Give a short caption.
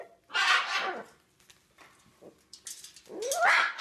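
Hyacinth macaw imitating a dog's bark: a string of short bark-like calls that rise and fall in pitch, mixed with harsh, raspy squawks.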